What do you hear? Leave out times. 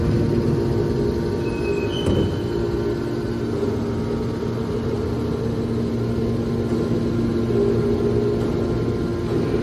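Hydraulic power unit of a scrap metal baler, an electric motor driving a hydraulic pump, running with a steady hum.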